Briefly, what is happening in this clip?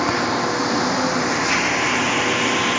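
Concrete pump truck running steadily with a constant hum as concrete is pumped through its boom hose into a raft foundation.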